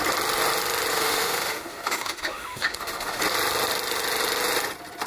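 Brother BAS342F programmable pattern sewing machine sewing bartacks at speed, in runs of a second or two. The runs are broken twice by short pauses with sharp clicks as the foot lifts, the thread is clamped and the frame jumps to the next bartack.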